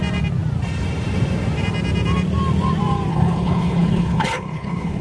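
Road traffic in a slow convoy: the engines of vans, pickup trucks and motorcycles running steadily, with a short vehicle horn toot about four and a half seconds in.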